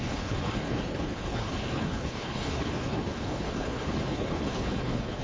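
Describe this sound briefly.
A car driving on a rain-soaked road: steady tyre and road noise, a low rumble with a hiss of water over it.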